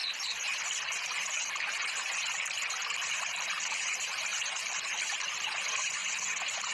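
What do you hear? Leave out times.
Steady rush of flowing water, with a few brief high bird chirps.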